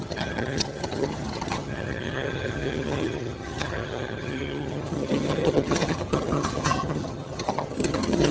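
Hard plastic and metal household items clattering and knocking together as a bin of mixed goods is rummaged through by hand, busiest about halfway through and again near the end. Other people's voices carry in the background.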